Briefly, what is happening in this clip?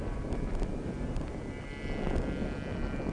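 Engine and propeller of a large radio-controlled scale de Havilland Beaver model in flight, heard from the ground, its pitch shifting up and down as it flies its circuit. Wind rumbles on the microphone underneath.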